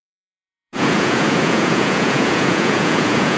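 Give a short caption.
Steady rushing of a whitewater cascade on a mountain river, heard close. A fainter rush opens it.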